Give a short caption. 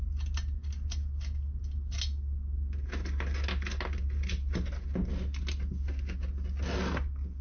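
Small metal chainsaw parts (the McCulloch 1-10's clutch drum, sprocket, bearing and washers) clinking and knocking as they are handled on a workbench.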